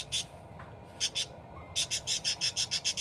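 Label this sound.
budgerigar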